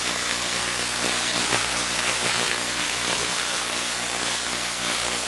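Steady static hiss with a faint low hum underneath, unchanging throughout: the noise floor of the analog FPV video downlink's audio as recorded on the ground DVR.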